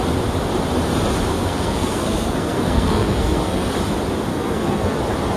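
Sea surf washing against the foot of a rocky cliff, a steady rushing with wind buffeting the microphone.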